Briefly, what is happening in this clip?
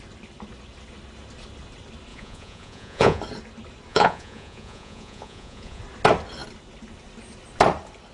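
Meat cleaver chopping through rabbit carcasses on a wooden board, cutting off heads and legs: about six sharp chops at irregular intervals, with quiet between them.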